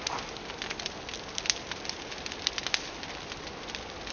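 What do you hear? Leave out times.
Large pile of dry tree branches burning, with a steady hiss of flames and many sharp crackles and pops.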